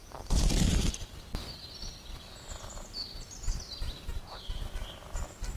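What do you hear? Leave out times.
Songbirds chirping and singing throughout, with a few brief bursts of splashing from a bird bathing in a shallow pool. Several sharp knocks.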